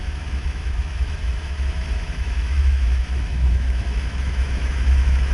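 Wind buffeting the microphone on a moving scooter, an uneven low rumble over a steady hiss of road and wind noise.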